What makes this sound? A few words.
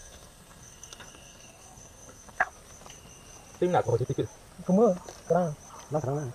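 insect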